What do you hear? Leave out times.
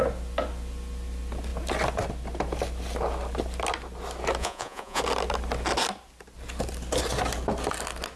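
Toy packaging of cardboard and plastic being pulled open by hand.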